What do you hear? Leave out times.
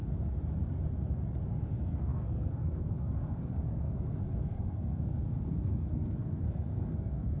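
Steady low rumble of an Airbus A350-900 cabin in the climb after takeoff: its Rolls-Royce Trent XWB engines and the airflow over the fuselage, heard from a window seat.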